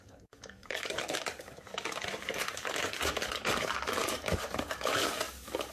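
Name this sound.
packet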